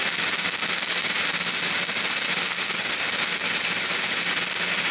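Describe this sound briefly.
Stick-welding arc from a 3/32-inch 7018 electrode crackling steadily as a fillet weld is run uphill on a steel I-beam.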